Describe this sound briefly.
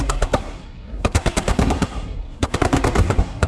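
Automatic gunfire.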